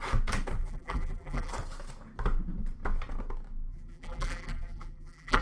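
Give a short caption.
An Upper Deck Clear Cut hockey card box being picked up and opened by hand.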